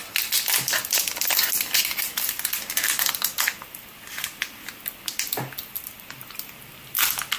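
Crinkling and crackling of a brittle trading-card booster pack wrapper as it is handled and its sealed top seam is pinched and worked open, with dense crinkles for the first few seconds, quieter stretches after, and a louder crackle about seven seconds in.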